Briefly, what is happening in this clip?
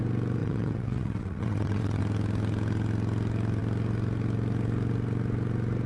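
Harley-Davidson V-twin motorcycle engine under way.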